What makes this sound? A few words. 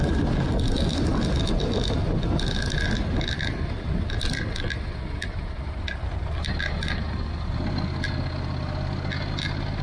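motorcycle engine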